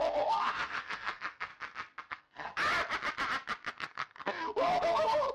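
A man laughing hard and loudly in quick bursts of ha-ha, ending in one long drawn-out cry near the end.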